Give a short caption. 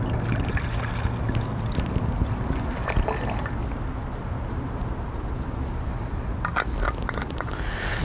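Tap water pouring from a plastic bottle into an aluminium cooking pot, a faint trickle and slosh.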